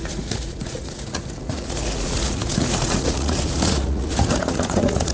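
Clear plastic wrapping crinkling and rustling as hands pull it off a pellet smoker's hopper box. It gets louder from about one and a half seconds in.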